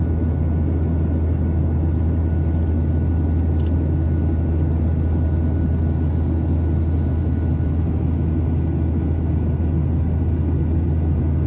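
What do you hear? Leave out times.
Cabin noise of a Boeing 737-8 MAX climbing after takeoff: its CFM LEAP-1B turbofan engines running steadily, a loud deep drone with rushing air noise and faint steady high tones above it.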